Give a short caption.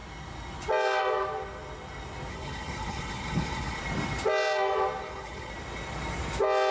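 Air horn of CSX GE diesel locomotives on a light engine move, sounded for a grade crossing as they approach: about seven blasts, long and short.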